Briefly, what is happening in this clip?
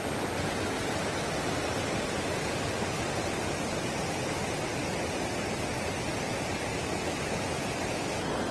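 A rocky mountain stream rushing and cascading over boulders.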